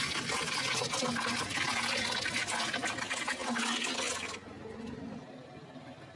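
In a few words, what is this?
crushed balls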